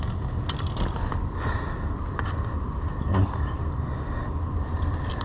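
A steady low rumble with a few light clicks and taps from hands handling a caught fish, fishing line and hook.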